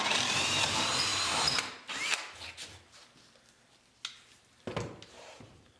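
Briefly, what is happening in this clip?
Cordless drill boring a starter hole through a wooden board for a jigsaw blade.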